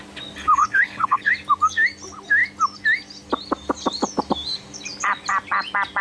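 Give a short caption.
Chinese hwamei singing.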